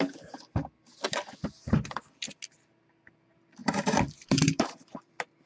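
Plastic shrink-wrap on a cardboard hobby box of 2018-19 Upper Deck Premier hockey cards being handled, slit and torn open. It makes short crackling and scraping sounds in two clusters, with a pause in between.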